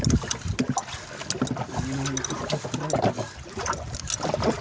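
Irregular clicks and knocks of fishing tackle and the wooden hull of a small fishing boat as a fish is reeled in on a baitcasting reel. There is a brief low hum about two seconds in.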